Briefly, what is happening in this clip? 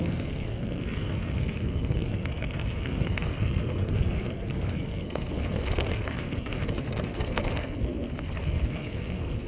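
Mountain bike riding fast down a dirt singletrack: tyres crunching over dirt and rock, and the bike rattling over rough ground, under heavy wind rumble on the microphone.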